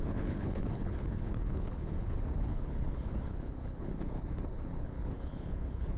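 KTM Duke 390's single-cylinder engine running under way with road and wind noise, the engine note easing off as the bike slows.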